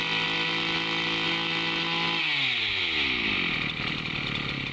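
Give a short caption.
Maru 26 two-stroke brush cutter engine (26cc) being run up at high throttle and held steady.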